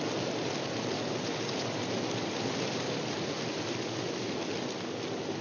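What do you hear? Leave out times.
Steady wind: an even rushing hiss with faint scattered crackles.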